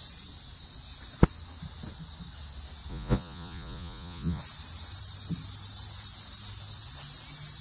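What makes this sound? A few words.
insects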